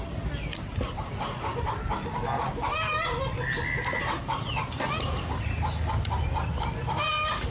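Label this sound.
chicken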